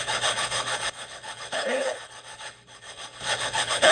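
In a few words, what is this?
static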